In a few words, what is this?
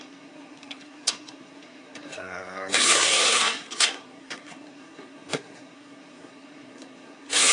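impact driver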